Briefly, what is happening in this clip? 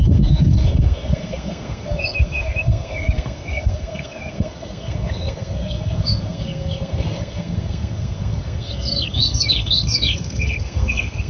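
Songbirds chirping and calling.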